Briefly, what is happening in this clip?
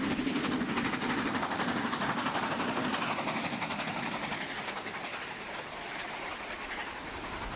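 Steam-hauled passenger train behind LMS Pacific 46233 Duchess of Sutherland passing at a distance.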